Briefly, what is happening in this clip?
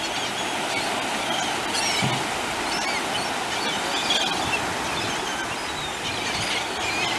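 Surf washing and breaking, with wind rumbling on the microphone.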